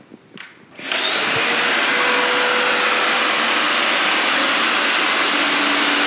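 Hoover Power Scrub Elite carpet cleaner switched on about a second in. Its suction motor then runs steadily with a thin high whine as it extracts spilled liquid from a hard floor through the squeegee nozzle.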